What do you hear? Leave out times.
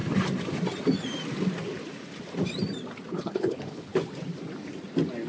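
Small fishing boat rocking in choppy sea, with water slapping against the hull, wind and irregular knocks.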